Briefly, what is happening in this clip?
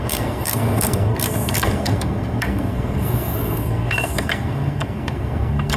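Hand ratchet with a 12 mm socket clicking as a bolt is tightened, the pawl ticking in quick runs on each back-swing.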